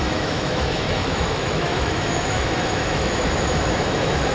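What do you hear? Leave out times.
Jet airliner engines at an airport.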